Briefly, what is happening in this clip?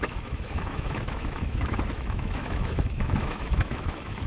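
Mountain bike riding fast down a dirt trail: a steady low rumble and rush of tyres and wind, broken by frequent sharp clicks, knocks and rattles as the bike hits bumps and roots.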